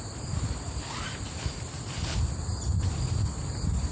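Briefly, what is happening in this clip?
Steady high-pitched insect chorus.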